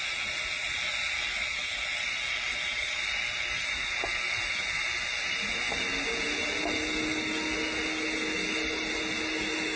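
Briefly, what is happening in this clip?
A few scattered clicks and knocks.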